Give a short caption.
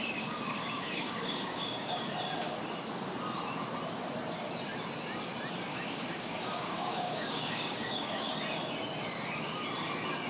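Small birds chirping and singing in a faint dawn chorus over a steady high-pitched whine.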